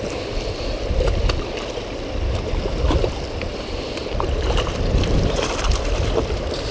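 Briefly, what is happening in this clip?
Shallow stream water running over rocks, with scattered small splashes and knocks from someone wading through it, and uneven low rumbles.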